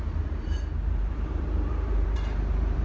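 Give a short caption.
Steady low mechanical rumble.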